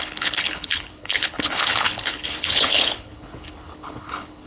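Bubble wrap and plastic packaging crinkling and rustling as a wrapped chair part is handled, in a run of short bursts that stops about three seconds in.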